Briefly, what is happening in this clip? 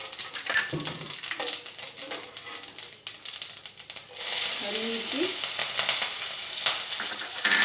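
Hot mustard oil sizzling in a stainless steel kadhai as mustard seeds, minced garlic and sliced green chillies fry for a tadka, with the clicks and scrapes of a metal slotted spatula stirring them.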